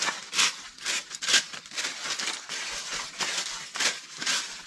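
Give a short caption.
Straw broom sweeping dry leaves, twigs and loose dirt across packed earth: quick, repeated scratchy strokes that keep on steadily.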